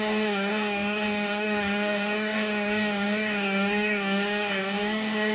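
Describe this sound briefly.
Two-stroke gas chainsaw cutting into the base of a tree trunk at full throttle, its pitch wavering and dipping as the chain bites the wood.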